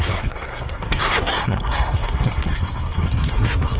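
A metal spatula stirring and scraping through boiling venison stew in a cast-iron pan over a campfire, with many small clicks and scrapes, over a steady low rumble.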